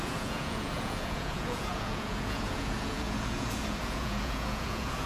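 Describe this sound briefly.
Steady bus-terminal street ambience: a low traffic rumble and hiss, with people's voices in the background.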